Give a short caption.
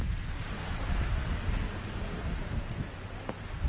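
Gusty wind buffeting the microphone, a low rumble that swells and fades with each gust.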